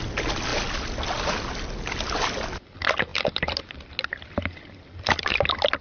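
Steady rush of wind and water in shallow sea, then from about two and a half seconds in, the sound from a camera at the waterline: muffled underwater gurgling broken by several sharp splashes as a swimmer in a life jacket strokes through the water.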